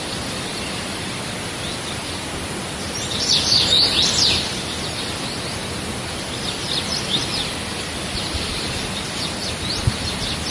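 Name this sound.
ambient noise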